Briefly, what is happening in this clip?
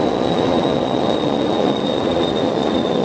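English Electric Class 20 diesel locomotive 20188 running at speed, its turbocharged eight-cylinder engine working steadily under load over continuous wheel and rail noise. A high, thin whistle drifts slowly up and down in pitch over the engine.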